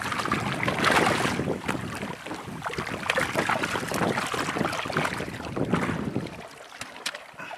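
Giant trevally thrashing at the water's surface beside a boat, irregular heavy splashing, with wind on the microphone. The splashing dies down about six and a half seconds in.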